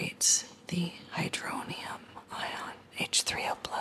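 A woman whispering; the words are indistinct.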